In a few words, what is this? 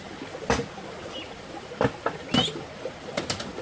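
rooster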